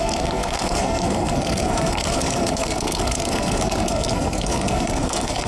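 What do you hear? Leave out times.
Hurricane-force wind and driving rain: a loud, steady rush buffeting the microphone, with a dense crackle of rain through it.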